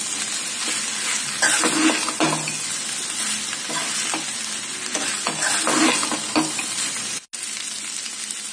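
Idli pieces frying in onion-tomato masala in a kadai, sizzling steadily while a metal spatula stirs them, scraping and clinking against the pan every second or so. The sound cuts out for an instant near the end, then the sizzling carries on.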